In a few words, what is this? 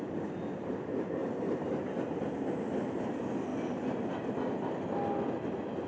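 freight train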